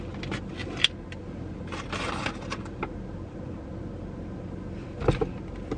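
Rummaging through takeout food packaging, with rustling and scattered clicks and knocks, over the steady low hum of a car idling.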